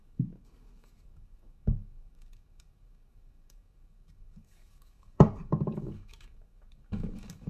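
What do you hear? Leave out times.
Small knocks, clicks and scraping of plastic model parts and hobby tools being handled and set down on a workbench: a few scattered taps.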